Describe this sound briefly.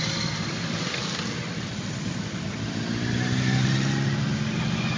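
A long column of motorcycles, cruisers and sport bikes, riding past one after another, their engines running steadily. The sound swells and fades as each bike or small group passes, with a few louder passes and engines rising in pitch as riders open the throttle.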